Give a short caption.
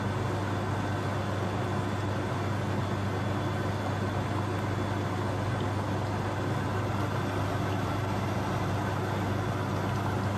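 Beko WMB81341LS washing machine running with a steady, unbroken mechanical hum.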